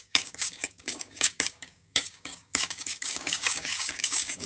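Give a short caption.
A spoon stirring a thick paste of powder, glue and water in a steel bowl.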